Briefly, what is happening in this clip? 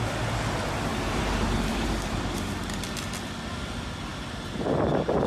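A fire truck's engine running amid passing road traffic.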